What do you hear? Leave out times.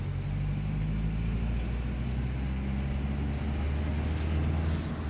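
Car engine and road noise heard from inside the cabin while driving, the engine note climbing and dropping as the car accelerates and changes gear.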